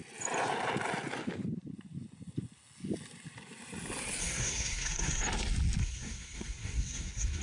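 Mountain bike riding down a grassy dirt trail: tyres rolling and skidding on dirt, with rushing wind, in bursts that change at each cut. There is a heavier rumble from about halfway.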